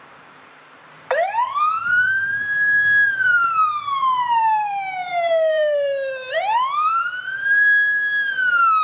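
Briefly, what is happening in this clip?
Fire engine's siren on an emergency response: two short quick yelps.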